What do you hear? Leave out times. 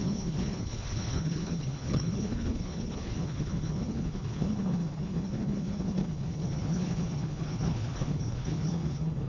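DJI Phantom 4 Pro quadcopter's propellers humming close by, the pitch wavering up and down as it holds position in strong wind, with heavy wind rumble on the microphone.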